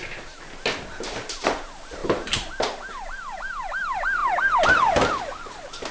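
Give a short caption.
Several sharp knocks and clatters of hurried handling.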